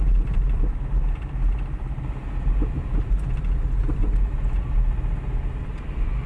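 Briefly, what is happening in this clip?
Car engine running, heard from inside the cabin as a steady low rumble, with a few light clicks.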